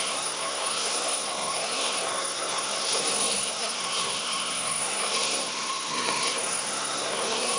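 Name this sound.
vacuum cleaner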